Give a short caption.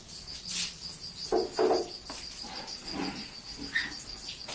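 Crickets chirring steadily in a fast, high-pitched pulsing trill. A few short, sudden sounds break in.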